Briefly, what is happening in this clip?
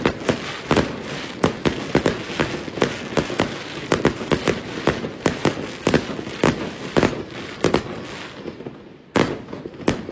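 Professional fireworks display: a dense, continuous barrage of aerial shells and cakes.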